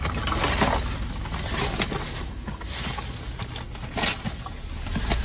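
Hands rummaging through a canvas tote bag, its contents rustling with scattered small knocks, over the steady low rumble of a car idling.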